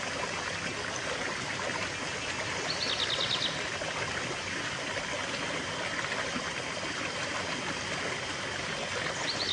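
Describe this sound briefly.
Small rocky stream splashing steadily over a low cascade into a shallow pool.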